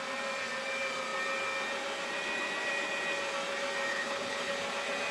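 Electric meat grinder's 800 W copper motor running steadily with a constant whine while beef chunks are pushed through the auger and cutting plate.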